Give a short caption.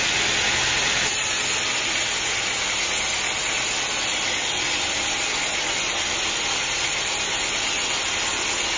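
A band sawmill's blade running steadily through a teak log, a continuous hiss of sawing over the machine's running motor.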